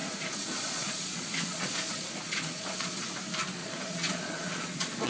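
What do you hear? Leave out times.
Home treadmill running with a steady low hum and a faint on-off whine.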